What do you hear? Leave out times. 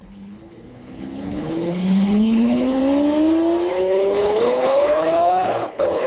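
Lamborghini Aventador's V12 revving hard as it pulls away, the pitch climbing sharply.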